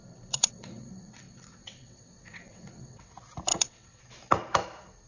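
Kitchen bowls and other items being handled on a counter: a few sharp knocks and clicks, mostly in close pairs, over a low steady hum.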